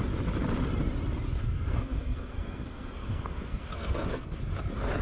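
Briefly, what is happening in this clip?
Mountain bike rolling down a dirt singletrack trail: wind rushing over the action camera's microphone, with the tyres and bike rattling over the uneven ground.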